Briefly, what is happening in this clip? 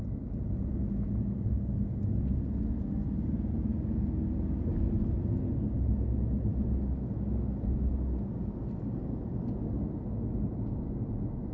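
Car driving on a paved road, heard from inside the cabin.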